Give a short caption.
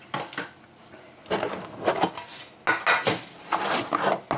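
Hands handling a trading card box and its packaging: cardboard and plastic rustling and crinkling, with many small clicks and knocks as the box is opened and the inner box is taken out and set down.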